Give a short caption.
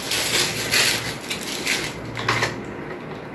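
Handling noise from a turntable being unpacked.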